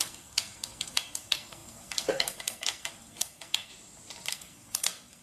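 Mustard seeds spluttering in hot sesame oil in a metal pan: irregular sharp pops and crackles, a few each second, as the seeds burst in the tempering.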